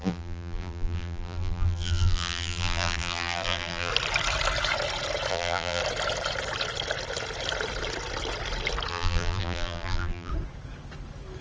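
Liquid pouring in a steady stream from the spout of a hanging goatskin bag into an enamel basin. It starts about one and a half seconds in and stops near the end.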